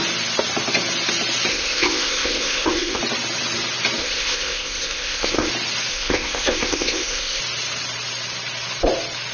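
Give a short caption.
Large whole shrimp sizzling in butter and oil in a metal wok with sautéed garlic, onion and tomato. A steady frying hiss runs throughout.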